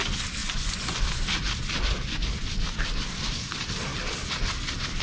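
Scouring sponge scrubbed in quick back-and-forth strokes over the painted side panel of a box truck, giving a steady rapid rubbing hiss. It is scrubbing off old lettering adhesive softened with Easy-Off oven cleaner.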